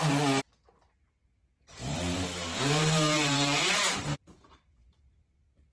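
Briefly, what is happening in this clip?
Oscillating multi-tool cutting an outlet-box opening in drywall.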